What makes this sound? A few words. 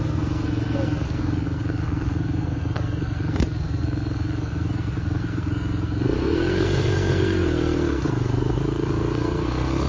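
dirt bike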